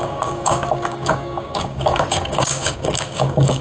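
Slime being kneaded and squeezed by hand, giving off irregular crunching clicks and pops, several a second.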